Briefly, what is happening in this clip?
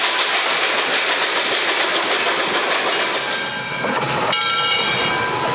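Lionel O-scale model freight train rolling on tubular three-rail track, a steady metallic rumble of the wheels.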